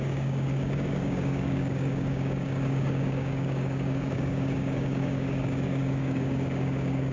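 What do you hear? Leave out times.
Aerobatic biplane's piston engine and propeller running steadily under power, heard from the cockpit as a loud, even drone.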